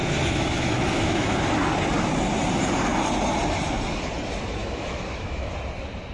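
Boeing 737 twin-engine jet airliner on final approach, its engine noise building to a peak about two to three seconds in and then fading as the aircraft moves away down toward the runway.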